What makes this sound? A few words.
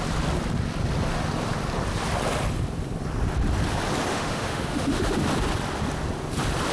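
ocean waves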